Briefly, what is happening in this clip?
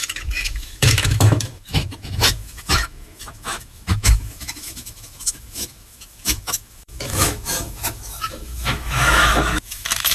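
Small rusty metal parts of a sheet-metal toy locomotive being handled and taken apart: many sharp clicks and clinks of metal on metal, with a few longer stretches of scraping and rubbing on the rusted metal.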